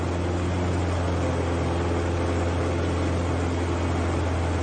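Aviat Husky A-1B's Lycoming O-360 engine and propeller in flight, a steady low drone heard from inside the cockpit.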